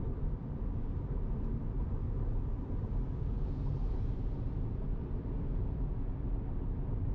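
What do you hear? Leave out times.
Steady low road and tyre rumble inside the cabin of a moving Tesla Model 3.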